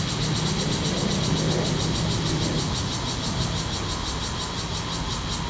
主權里, Hualien City - In large trees
Birdsong, Traffic Sound, Cicadas sound, Fighter flying through
Zoom H2n MS+XY
Hualien County, Taiwan, 29 August 2014